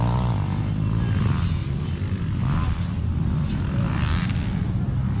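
Off-road motorcycle engines running out on the dirt track, a steady low engine sound with no pause.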